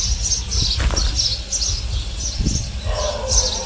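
Small birds chirping again and again in quick high notes, over a steady low rumble, with a faint knock about a second in.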